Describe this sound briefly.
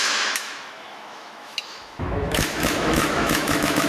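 Northeast Sten MK5 gas blowback airsoft gun firing.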